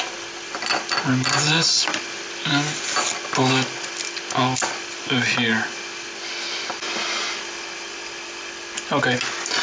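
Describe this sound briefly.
Small metal hand tools clicking as wires are handled.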